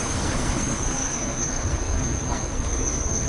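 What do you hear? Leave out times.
Insects trilling in a steady high-pitched chorus.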